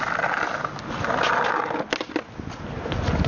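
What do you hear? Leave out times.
Skateboard rolling over concrete, the wheels giving a steady rolling noise broken by sharp clicks and knocks.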